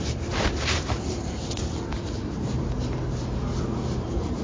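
Fingers scratching a tabby cat's back, a soft rubbing of fur with a few faint clicks in the first two seconds.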